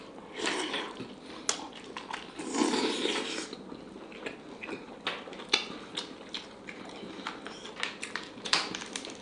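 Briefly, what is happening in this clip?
Close-miked eating sounds: a person chewing and biting black-skinned chicken.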